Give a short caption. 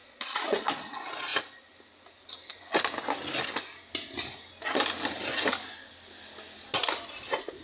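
Metal spoon scraping and clinking against a steel bowl and a large metal cooking pot as cooked meat is scooped into a pot of yellow biryani, in irregular clusters of short scrapes and clinks.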